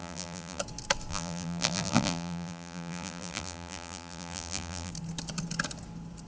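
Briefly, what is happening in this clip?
Typing on a computer keyboard, faint.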